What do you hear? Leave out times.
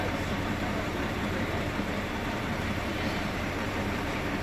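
Ikarus 280 articulated bus's diesel engine running, a steady low drone with constant noise and no change in pitch.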